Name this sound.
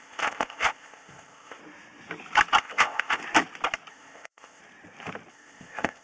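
camera cable reel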